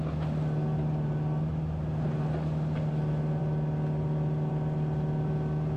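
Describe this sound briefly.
Kubota mini excavator's diesel engine running steadily, heard from the operator's seat, with a higher whine coming and going as the hydraulics work the bucket through beaver-dam mud and sticks. A few faint knocks of the bucket on debris.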